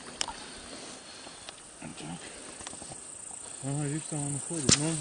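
Steady high-pitched insect chirring on a quiet lakeshore, with a few faint clicks and one sharp knock about four and a half seconds in. A man's voice speaks low through the last two seconds.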